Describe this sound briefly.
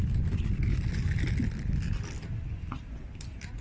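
Wheeled suitcase rolling over cobblestone pavement.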